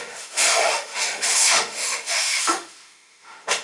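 A hand woodworking tool scraping across wood in a run of quick rasping strokes, then a pause and one short stroke near the end.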